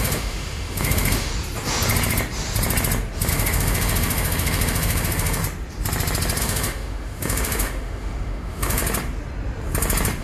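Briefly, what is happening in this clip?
Rapid mechanical hammering from a percussive power tool during body-straightening work on a crumpled rear quarter panel.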